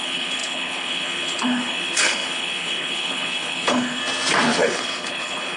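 Homemade ventilator prototype running: a steady electrical hum from its stepper motor drive. A sharp click about two seconds in is an electric valve switching during the breathing cycle, and a few brief softer sounds follow between four and five seconds.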